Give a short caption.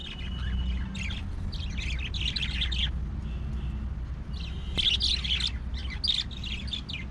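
Caged lovebirds chirping and squawking in quick clusters of short, sharp calls, over a steady low rumble.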